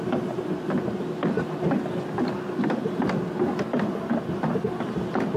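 Footsteps of several people walking on a hard surface: an irregular run of short clicks and knocks.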